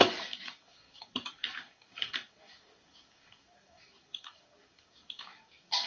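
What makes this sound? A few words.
computer mouse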